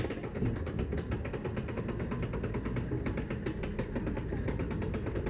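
Amusement ride car clattering rapidly as it moves, an even rattle of several knocks a second.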